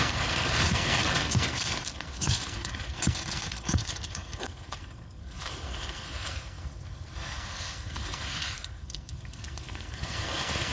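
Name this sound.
ferro rod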